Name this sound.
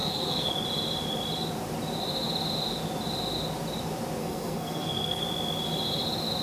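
cricket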